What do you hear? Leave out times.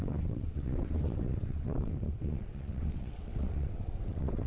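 Wind buffeting the microphone.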